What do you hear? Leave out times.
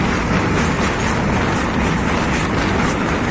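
Passenger train running across a long rail bridge, a steady loud rumble heard from on board.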